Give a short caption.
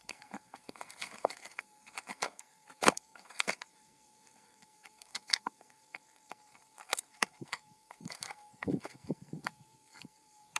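Hand scraping and rummaging through loose rock and gravel in a bedrock crevice: irregular clicks, knocks and rattles of small stones, with a few sharper clacks of stone on stone. A faint steady high tone runs underneath.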